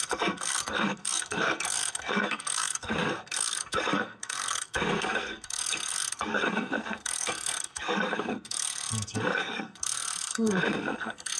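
Counterbore cutter turning on a Cat 3406 diesel block, its bit cutting the cast iron liner counterbore in the deck: a rapid, uneven run of scraping, clicking strokes, about three a second.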